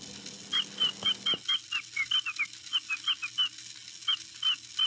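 Little Live Pets toy chick chirping: a run of short, high peeps, each dropping in pitch, about four a second, with a brief pause near the end before a few more.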